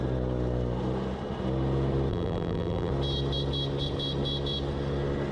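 Loud add-on horn fitted to a moped, sounded as two long steady blasts: one of about a second and a half, then after a brief gap a longer one of nearly four seconds. Partway through the second blast a rapid high-pitched beeping joins in for about a second and a half.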